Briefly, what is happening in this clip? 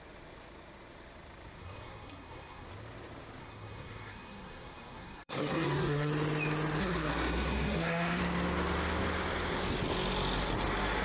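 Road traffic moving off at a level crossing.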